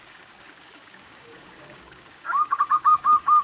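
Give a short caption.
Zebra dove (perkutut) cooing in repeated staccato phrases.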